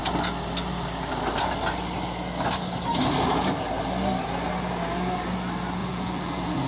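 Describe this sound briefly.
Doosan DX140W wheeled excavator's diesel engine running under load, its pitch stepping up and down as the hydraulics work. Frequent sharp clanks and scrapes come from the bucket dragging soil to level the ground.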